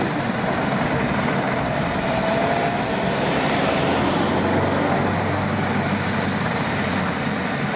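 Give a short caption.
Air ambulance helicopter running on the ground, a steady noise of turbine engine and turning rotor as it prepares to lift off.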